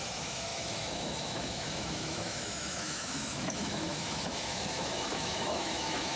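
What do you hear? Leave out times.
Steam locomotive rolling slowly past close by, with a loud steady hiss of steam and its wheels clicking over the rails.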